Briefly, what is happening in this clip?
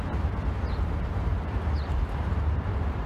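Steady road traffic noise with a low rumble.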